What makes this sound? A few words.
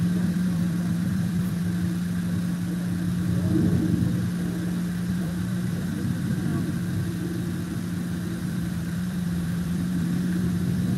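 mechanical hum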